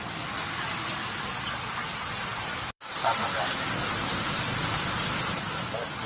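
Heavy rain pouring steadily onto a flooded road, an even hiss of rain striking standing water, with a momentary break in the sound about three seconds in.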